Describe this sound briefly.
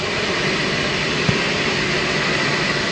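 Truck-mounted carpet-cleaning unit running steadily, heard as a constant hum with hiss.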